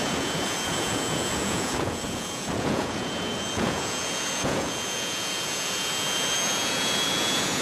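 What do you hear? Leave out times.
Jet dragsters' turbojet engines running loudly at the starting line: a continuous jet roar with a steady high whine.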